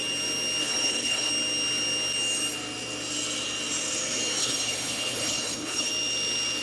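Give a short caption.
Table saw running with its blade set just barely above the table, making shallow shoulder cuts around a small square wooden blank pushed across it on a crosscut sled. A steady whine throughout, with the cutting noise coming and going over several passes.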